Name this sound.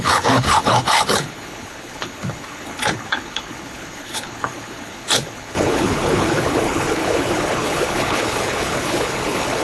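hand saw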